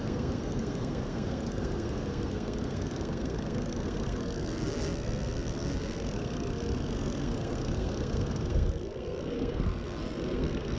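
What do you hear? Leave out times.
Steady rush of the Arno's water pouring over a river weir.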